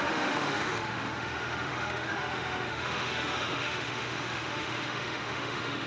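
Fiat tractor's diesel engine running steadily as the tractor drives along, heard close up from the driver's seat.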